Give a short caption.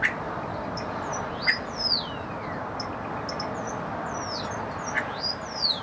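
Small birds in a mixed aviary chirping and whistling.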